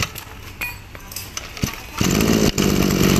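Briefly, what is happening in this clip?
Komatsu Zenoah BC2600 brush cutter's 26cc two-stroke engine revving.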